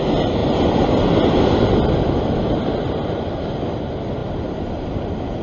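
Ocean swell surging and washing over the rocks below, a steady rushing that swells about half a second in and then slowly eases.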